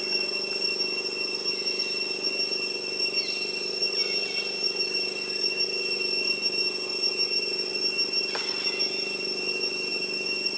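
A steady high-pitched whine over a low buzzing drone, unchanging throughout, with a few faint chirps in the middle and a single sharp click near the end.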